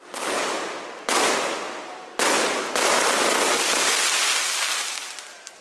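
Aerial fireworks going off: three sudden bursts about a second apart, each followed by a long crackling hiss that slowly fades.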